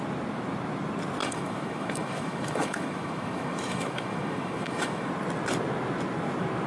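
Footsteps and stamps on asphalt during a martial arts form: about half a dozen short, sharp taps and scuffs, the loudest about one and a half seconds in, over a steady outdoor background hiss.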